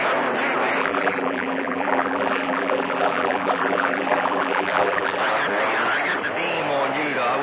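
A CB radio on channel 28 receiving a skip signal through its speaker: a loud, steady wash of static with voices buried in it, too garbled to make out. A steady low tone runs under the noise and stops a little past halfway.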